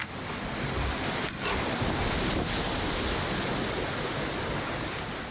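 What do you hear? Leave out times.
Whitewater rushing and splashing around a kayak running a rapid, heard close to the water with wind noise on the microphone.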